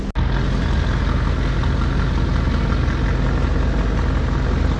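Boat engine running steadily with a low hum. It starts after a brief break about a third of a second in.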